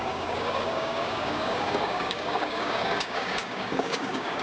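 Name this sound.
toy car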